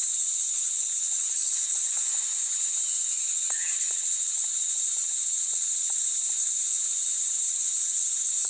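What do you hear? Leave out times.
Steady, high-pitched chorus of insects droning without a break, with scattered short, faint calls over it.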